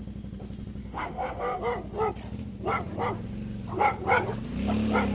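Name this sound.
dog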